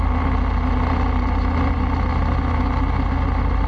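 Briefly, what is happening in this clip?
Open-frame ultralight aircraft's engine and pusher propeller running steadily in cruise flight, with wind rushing over the strut-mounted camera.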